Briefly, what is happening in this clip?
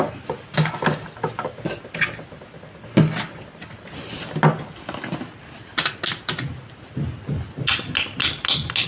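Small hard plastic toys, a miniature tea set's cups, plates and cutlery with little figures, clicking and clattering as they are handled and set down on a wooden tabletop. The clicks come in irregular runs with short pauses between them.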